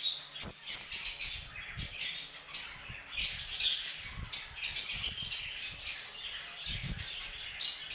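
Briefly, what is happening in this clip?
A flock of lovebirds chattering.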